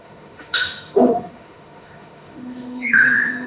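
A pause in a woman's talk: a quick breath, a short falling vocal sound, then a drawn-out hesitation hum at one steady pitch near the end.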